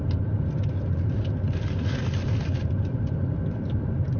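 Steady low rumble of a car idling with its air conditioning running, heard inside the cabin, with scattered small clicks and paper-wrapper crinkles and a short rustle about two seconds in.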